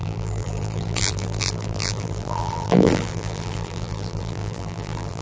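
Three short hisses from a pump-spray bottle of tanning oil, then a single sharp knock about three seconds in, the loudest sound.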